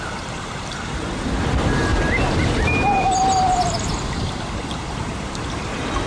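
Birds calling with a few short whistled and chirping notes, most of them in the middle, over a steady rushing background noise that grows a little louder in the middle.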